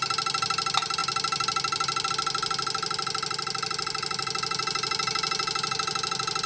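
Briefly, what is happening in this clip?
Homemade twin-coil vibrating switch, built like an electric-bell interrupter, buzzing steadily as its iron rod chatters rapidly between the two coils, making and breaking the circuit. Its inductive spikes are powering a small light bulb.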